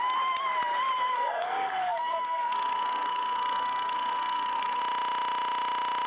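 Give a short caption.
A young performer's high singing voice gliding up and down around one high pitch.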